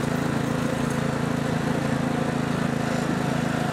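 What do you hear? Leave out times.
A small engine running steadily.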